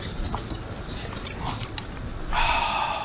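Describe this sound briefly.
Dogs drinking water, lapping and snuffling, with wind rumbling on the microphone.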